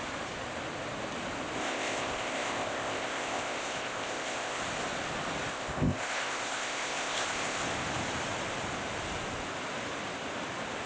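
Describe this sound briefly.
Sea surf washing and breaking over rocks along a rocky shore, rising and easing in slow surges. Wind buffets the microphone a couple of times.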